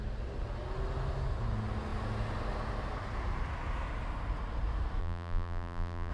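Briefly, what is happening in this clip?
Steady rumble of distant road traffic, with a few faint engine tones drifting in and out.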